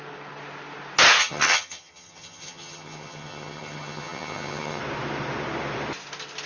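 A .22 Short hollow-point round fired from a Colt Model 4 derringer: one loud, sharp gunshot crack about half a second in, followed less than half a second later by a second sharp crack.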